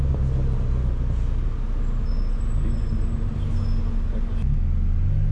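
Car engine and road noise heard from inside the cabin while driving slowly: a steady low rumble with an engine hum that eases off about one and a half seconds in and comes back strongly near the end.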